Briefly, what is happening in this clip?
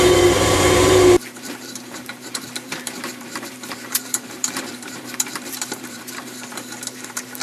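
Sieg C3 mini metal lathe running steadily, turning a 1020 steel stud.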